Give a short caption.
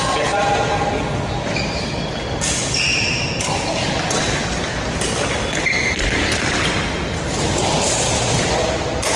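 Badminton rally in an echoing sports hall: sharp racket strikes on the shuttlecock scattered throughout, short high squeaks of court shoes on the floor, and voices in the background.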